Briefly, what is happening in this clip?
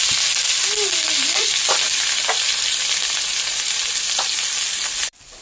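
Oil sizzling steadily as small stuffed pehta fruits fry in a black kadhai, with a metal spatula clicking and scraping as they are stirred and turned.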